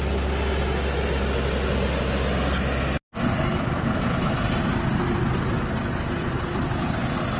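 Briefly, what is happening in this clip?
Loaded Hoa Mai truck's engine running hard as the truck crawls through deep mud, carrying about 18 tonnes of acacia logs; a steady low drone.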